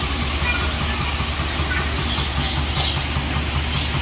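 Steady rushing wind noise buffeting an outdoor microphone, with a low, unsteady rumble. A few faint, short, high chirps come through now and then.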